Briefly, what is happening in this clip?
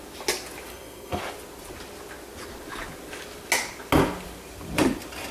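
Scattered knocks and clinks of a spatula and a slow-cooker crock being handled while soap batter is scraped and spooned out.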